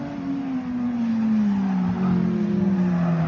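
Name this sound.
stock car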